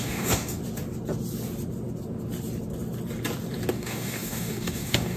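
Disposable exam gloves being pulled onto the hands: a faint rustle of the thin glove material with a few brief soft clicks.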